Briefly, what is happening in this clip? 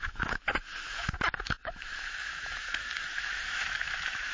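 Flash-flood water and waterfall spray rushing loudly around the camera.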